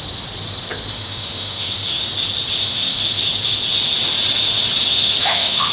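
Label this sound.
insects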